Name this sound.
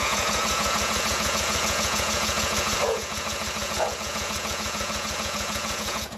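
starter motor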